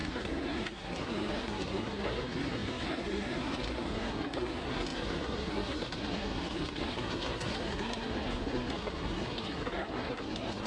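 Off-road 4x4 driving hard along a wet, muddy dirt track, heard from inside the cab. A steady engine drone sits under a loud hiss of wet tyres and water and mud spraying against the body, and the noise dips briefly about half a second in.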